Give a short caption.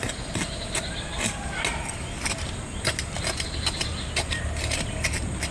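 Digging by hand in dry forest soil to free a wild mushroom: a run of irregular scratches and small clicks.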